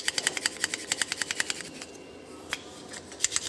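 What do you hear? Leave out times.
Metal utensil clicking quickly against a ceramic bowl while stirring a thick mayonnaise sauce, in two spells of rapid strokes with a short pause between.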